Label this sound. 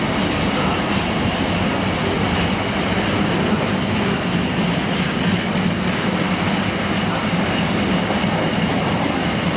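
freight train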